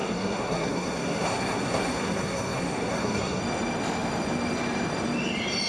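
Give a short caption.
Metro train running in the station.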